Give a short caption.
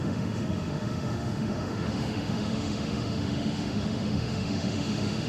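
Power plant running: a steady industrial roar with a few faint, constant high whines over it.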